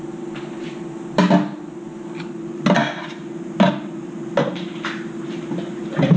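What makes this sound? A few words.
tap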